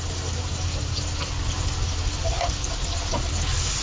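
Chopped onion and garlic frying gently in melted butter in a wok, a faint sizzle that grows a little louder near the end, over a steady low hum. One sharp click stands out a little past halfway.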